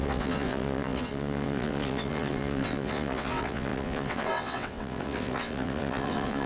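A long, steady two-tone boat horn blast that holds for about seven seconds, with scattered sharp clicks and clanks over it. When the horn stops, a low rumble takes over.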